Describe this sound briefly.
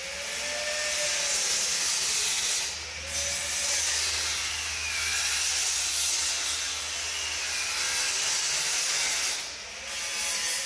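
Angle grinder working steel, running continuously with a whine that sags and recovers as the disc bites into the metal.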